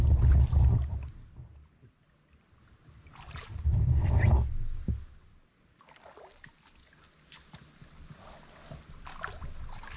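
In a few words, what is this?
boat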